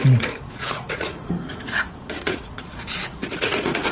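Crisp round corn tortilla chips rustling and clicking against each other and the foam trays as they are picked up and laid out by hand, in a run of irregular crackles.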